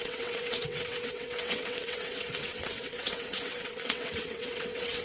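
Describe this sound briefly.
Stick welding arc crackling and sizzling as a straight bead is run on thin 1.5 mm steel at about 90 amps from a Daiden inverter welder.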